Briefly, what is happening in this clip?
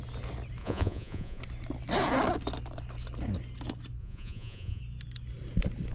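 Handling of a Veto Pro Pac tool bag and tools.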